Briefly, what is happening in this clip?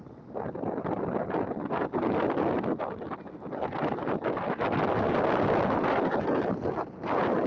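Wind buffeting the phone's microphone as it rides in a moving vehicle, a rough rumbling noise that swells into loud gusts and drops back, mixed with road and traffic noise.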